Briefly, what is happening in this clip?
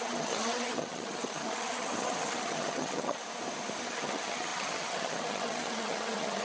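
A motor running, with a steady hum.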